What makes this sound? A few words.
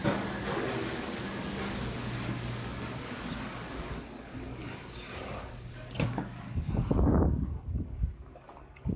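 kitchen machinery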